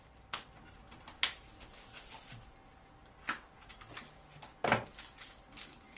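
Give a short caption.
Plastic shrink wrap being torn and crinkled off a trading-card box, in crackling bursts.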